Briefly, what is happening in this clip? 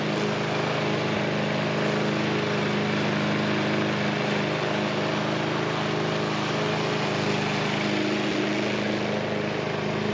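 The gas engine of a Craftsman push mower running at a steady speed, heard from some distance as an even hum with a constant pitch.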